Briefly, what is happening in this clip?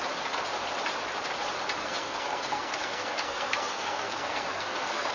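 Steady rain: a dense, even hiss of falling drops with many small individual drop ticks.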